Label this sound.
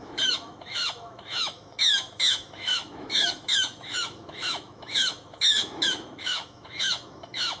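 magpie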